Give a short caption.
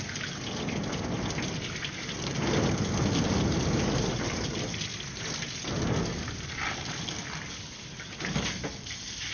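Water jetting from a hose onto a tiled floor and wall as the floor is washed down.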